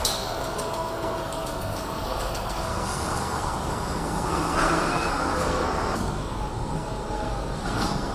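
Steady machinery rumble and hum of a car assembly hall, with scattered clicks and knocks and a louder rushing noise about four seconds in.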